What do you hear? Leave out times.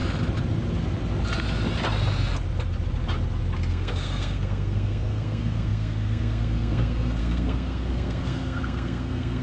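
Diesel engine of an old Thaco Forland log truck running slowly under a heavy load as it crawls down a steep dirt slope, a steady low rumble.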